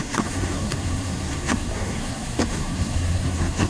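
Pencil making a few short marks on paper, separate quick strokes about a second apart, over a low steady hum.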